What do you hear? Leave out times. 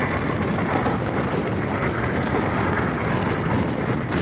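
Passenger train running at speed, a steady rumble of wheels on track mixed with wind rushing over the microphone at an open door.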